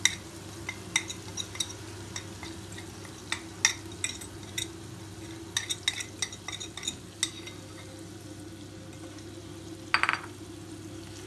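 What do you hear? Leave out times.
Chicken pieces and mushrooms sizzling in a frying pan while being stirred with a wooden spoon, with frequent clicks and scrapes of the spoon against the pan and a steady low hum underneath.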